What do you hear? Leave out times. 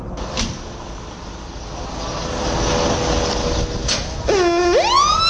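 Škoda 706 RTHP fire engine's diesel engine running as the truck drives off.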